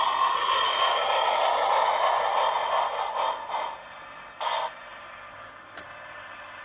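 An HO scale Pennsylvania steam locomotive's onboard sound system plays steam sound through its small speaker: a steady rushing noise that falls away about three and a half seconds in, then one short burst about a second later.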